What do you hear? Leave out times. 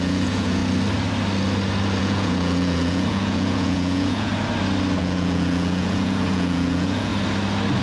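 Caterpillar 330C LN excavator's diesel engine running at working speed, a loud, steady drone whose pitch wavers a little as the hydraulics take load while the bucket digs.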